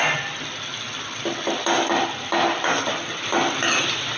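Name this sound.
ladle in pot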